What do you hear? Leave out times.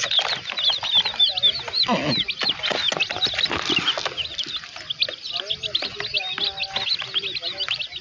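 A cage full of young chicks peeping, many short high chirps overlapping throughout. A few sharp knocks break in.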